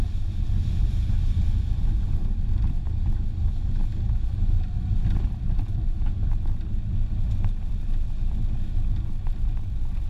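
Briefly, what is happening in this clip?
Renault Clio driving along a muddy dirt track, heard from a camera on the bonnet: a steady low rumble of engine, tyres and wind on the microphone.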